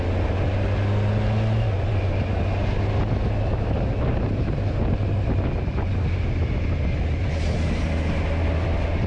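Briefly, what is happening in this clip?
Kawasaki Versys 1000's inline-four engine pulling the bike up to speed.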